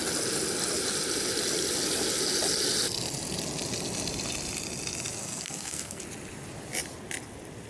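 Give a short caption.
Butter sizzling in a small frying pan over a gas canister camping stove, with the burner hissing.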